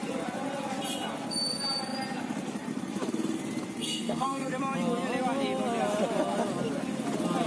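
Small scooter engine running as it is ridden slowly, a steady fast-pulsing drone, with people's voices over it in the second half.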